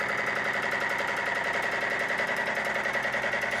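Homemade soda-can Stirling (hot-air) engine running with no flame under it, its crank and flywheel clattering at a fast, even rate of about a dozen clicks a second. It is losing speed as the hot air inside cools.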